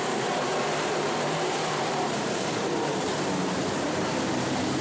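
Several dirt-track stock car engines running hard in a race, a loud continuous blend of engines whose pitch drifts up and down as the cars accelerate through the turns and pass.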